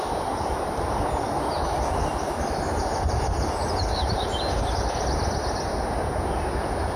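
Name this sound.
golf club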